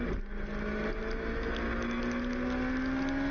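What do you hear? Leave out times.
2006 Suzuki GSX-R 600's inline-four engine, heard from onboard the bike, settling to a steady part-throttle note through a slow corner.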